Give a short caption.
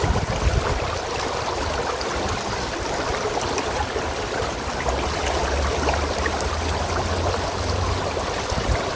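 Shallow rocky river running over stones, a steady rush of water through small riffles.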